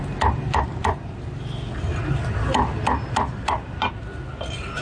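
Cleaver chopping crisp-skinned roast pork on a wooden chopping block: two runs of sharp chops, about three a second, four strokes at the start and five more from a little before the three-second mark.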